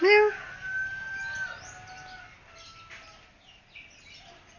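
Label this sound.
animal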